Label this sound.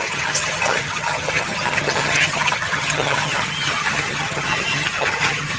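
wading water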